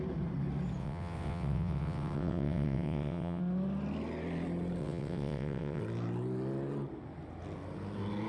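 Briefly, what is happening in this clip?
Supercar engines accelerating hard, several cars in turn: each engine note climbs steeply in pitch, drops at an upshift and climbs again, with a steadier engine drone between the runs.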